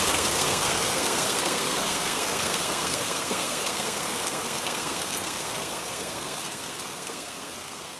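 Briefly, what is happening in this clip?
Steady rainfall, with scattered individual drops ticking through the hiss.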